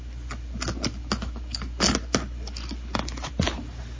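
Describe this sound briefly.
Hand work on a leather boot with needle-nose pliers: irregular sharp metallic clicks and clinks of the tool against the boot's lace hooks and eyelets, with leather handling noise.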